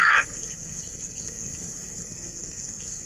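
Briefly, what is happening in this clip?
Green pigeons (punai) calling in harsh rasping notes: three short calls.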